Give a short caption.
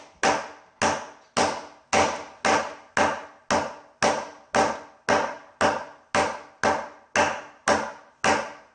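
Metal meat-tenderizer mallet pounding a sealed packet of black peppercorns on a granite countertop, crushing the peppercorns.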